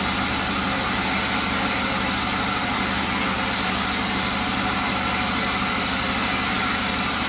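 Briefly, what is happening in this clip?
Band sawmill running steadily, its motor humming as the band blade saws through a large burled log.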